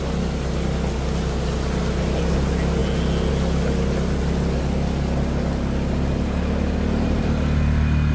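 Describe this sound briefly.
Side-by-side UTV engine running steadily under way.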